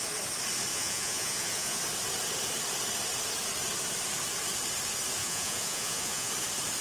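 Small waterfall pouring over rocks into a pool: a steady, even hiss of falling water.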